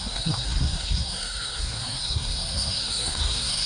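ScharkSpark Wasp SS40 toy quadcopter's small motors and propellers humming in a steady high whine that wavers slightly in pitch, with wind gusting on the microphone underneath.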